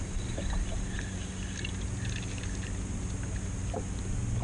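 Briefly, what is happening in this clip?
A steady low hum from the bass boat.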